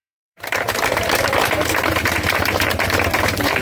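Dead silence, then about half a second in, a small crowd starts clapping, a fast run of claps over a steady low hum and street hubbub.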